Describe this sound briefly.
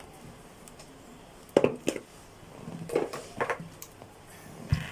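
Scattered small clicks and taps from handling a small plastic pot of nail glitter gel whose sealed lid is stuck.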